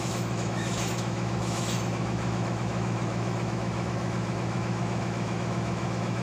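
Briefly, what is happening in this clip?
Sawmill machinery running with a steady hum while no cutting is done.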